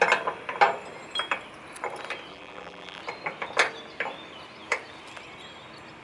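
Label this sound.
trailer support leg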